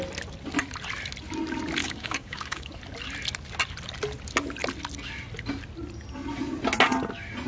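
Hands swishing and splashing cut taro root pieces in a steel bowl of water, washing them, with many irregular sharp clicks and splashes.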